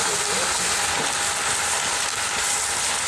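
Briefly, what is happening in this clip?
Ty2-class steam locomotive moving slowly past close by, with a steady hiss of steam over the running noise.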